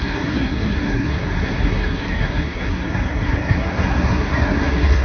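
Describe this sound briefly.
Freight train of tank cars rolling past at close range: a steady low rumble of wheels on rail, with repeated clicks and clatter as the wheels pass over the rail joints.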